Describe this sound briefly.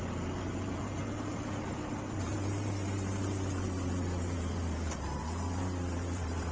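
Yamaha YXZ1000R side-by-side's three-cylinder engine pulling along a rough dirt track, heard from inside the open cab. Its note rises and falls with the throttle over a steady rush of wind and gravel noise.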